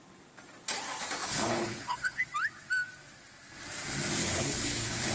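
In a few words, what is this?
car engine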